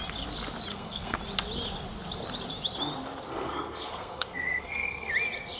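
Small birds chirping and singing, with short high chirps throughout and a couple of clearer whistled notes about four and a half seconds in, over a soft rural background hum and a few faint clicks.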